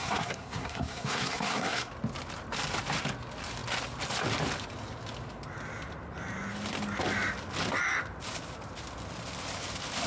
Poznan, balcony - sorting trash
sorting trash and flattening plastic bottles before taking out the garbage.
Poznan, Poland